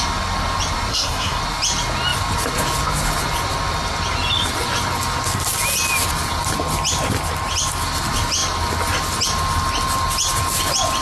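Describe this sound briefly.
Battery-powered bubble machine running.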